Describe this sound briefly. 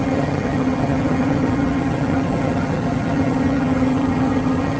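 Doosan DCM 2740 CNC bridge mill running, a steady machine hum with one strong low tone and several fainter higher ones.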